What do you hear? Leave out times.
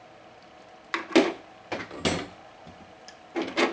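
Hand tools and small screw parts being handled on a tabletop.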